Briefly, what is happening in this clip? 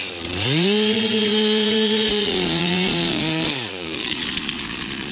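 Two-stroke chainsaw running.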